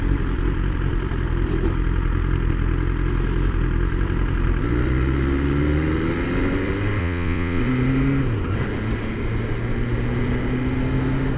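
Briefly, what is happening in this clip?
BMW S1000R's inline-four engine running at a low, steady speed.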